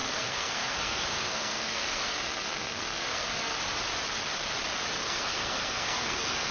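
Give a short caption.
Loud, steady static hiss like white noise, unchanging throughout.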